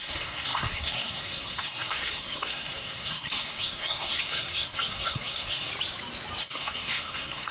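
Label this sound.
pouring water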